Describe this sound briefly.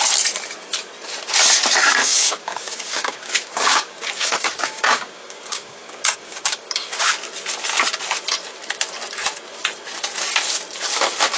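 Unpacking noises: a cardboard box, paper-pulp inserts, plastic wrap and blue shipping tape being handled and pulled off an inkjet printer, in irregular rustles and crackles with scattered sharp clicks and knocks.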